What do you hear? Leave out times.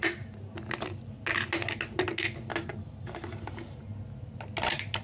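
Hard plastic toy pieces clicking and knocking against each other and the wooden floor as they are handled, many short sharp taps in irregular clusters, over a steady low hum.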